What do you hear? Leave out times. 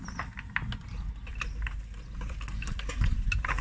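Hydraulic floor jack letting a car down onto gravel.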